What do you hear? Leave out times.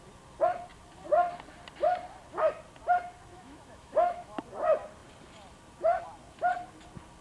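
A dog barking repeatedly.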